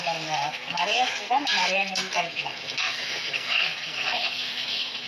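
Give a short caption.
Metal spatula stirring and scraping thick curry gravy as it simmers and sizzles in a pan, stroke after stroke, with a wavering squeal as it rubs the pan.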